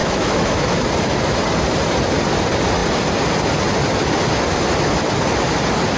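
River rapids rushing over rocks into a pool: a steady, unbroken rush of white water.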